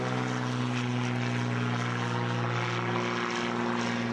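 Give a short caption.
Light single-engine propeller plane taking off, its engine and propeller giving a loud, steady drone.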